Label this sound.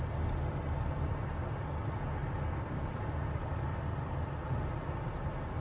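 car interior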